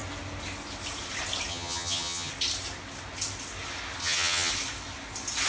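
Hands fitting small parts onto a homemade model truck chassis: soft scraping and rustling noises in short bursts, the two loudest near the end, over a low steady hum.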